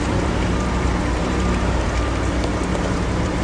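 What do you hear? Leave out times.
Boat engine idling steadily: a low, even hum under a hiss of background noise.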